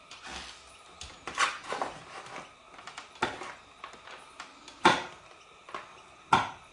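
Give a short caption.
Plastic scoring tool scraping and tapping along thick glossy photo paper on a hard board, pressing grooves into the edge of a paper chip bag.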